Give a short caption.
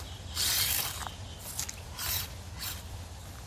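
Axial SCX24 Deadbolt 1/24-scale RC crawler's small electric motor and gears whirring in short bursts as it is throttled over rocks, with its tyres scraping on stone.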